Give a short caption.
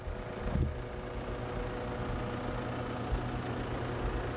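JCB telehandler's diesel engine running as the machine drives off.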